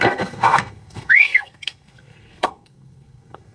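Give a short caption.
A person whistling a wandering tune, with several sharp knocks and clatters as plastic kitchen utensils are hung in a wooden rack.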